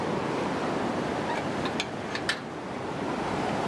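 The Van Duzen River running near flood stage: a steady rushing of fast, high water. A few sharp clicks come about two seconds in.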